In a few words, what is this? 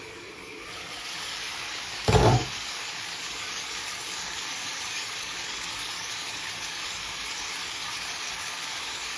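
frying pan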